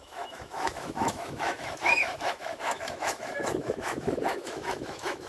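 Hand sawing in quick, even back-and-forth strokes, about four a second.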